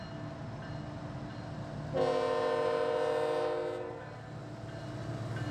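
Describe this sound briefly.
Locomotive air horn sounding repeatedly over the steady rumble of a passing train: five blasts of uneven length (short, long, short, long, short).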